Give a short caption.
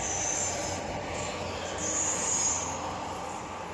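GWR Class 800 Intercity Express Train passing close by on its underfloor diesel engines.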